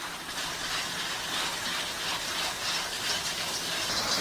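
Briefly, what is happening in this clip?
Bizon Z056 combine harvester working under load while cutting wheat: its diesel engine and threshing machinery running with a dense mechanical rattle.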